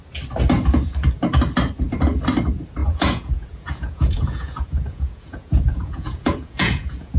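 Homemade valve spring compressor being worked on an Alfa Romeo 105 cylinder head while a valve spring is fitted: an irregular run of small metal clicks and knocks, with two sharper clicks about three seconds in and near the end.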